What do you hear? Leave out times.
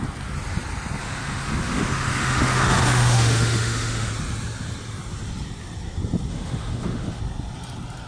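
Road traffic on a wide multi-lane road: a steady wash of car and tyre noise.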